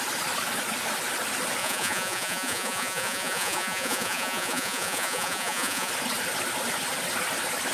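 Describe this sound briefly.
Steady rushing of flowing water from a forest stream, even and unbroken.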